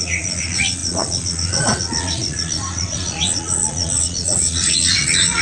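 Birds chirping in short, scattered calls, busier in the second half, over an insect's fast, even, high-pitched pulsing and a low hum.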